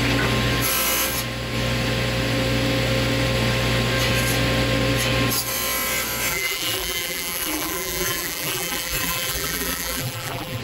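Table saw running with a steady motor hum while a board is ripped into a thin strip against the fence. About halfway through, the sound shifts to more hiss as the blade cuts the wood.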